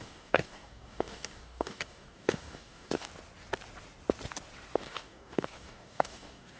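Footsteps as a toddler doll is walked down the stairs of a toy bunk bed: light, sharp taps, about two to three a second, after a brief silence at the start.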